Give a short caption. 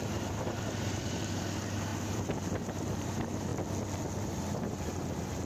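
Steady wind rush and wet road hiss on the microphone of a Bajaj Pulsar 220 motorcycle riding in the rain, with the bike's single-cylinder engine running faintly beneath.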